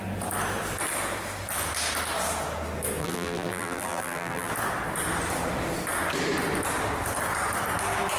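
Table tennis rally: a celluloid ball clicking sharply off rubber-faced bats and the table, several hits in quick succession.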